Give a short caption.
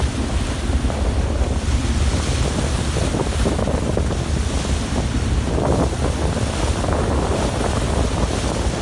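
Wind buffeting the microphone over the rush of a ship's wake churning and splashing alongside the hull, with a steady low rumble underneath.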